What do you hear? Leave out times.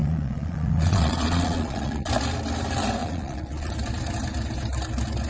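Rock-crawler buggy engines running under load and revving hard in bursts.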